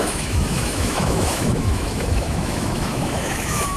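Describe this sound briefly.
Wind buffeting the microphone over small waves washing up on a sandy shore.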